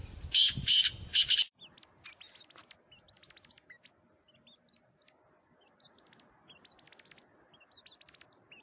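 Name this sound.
partridge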